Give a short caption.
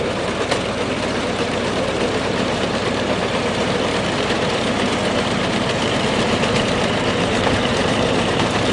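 A vehicle engine hums steadily while an ice-fishing shack is towed through slush.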